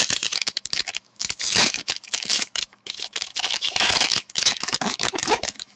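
Foil wrapper of a trading-card pack crinkling and tearing as it is pulled open by hand, in three crackling stretches with short pauses between.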